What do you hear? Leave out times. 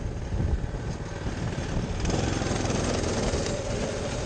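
Baja 200cc minibike's small single-cylinder four-stroke engine running as the bike is ridden.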